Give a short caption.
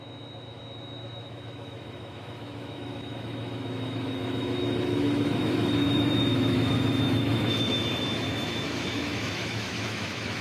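SM42 diesel-electric shunting locomotive passing at close range as it hauls a train of loaded hopper wagons.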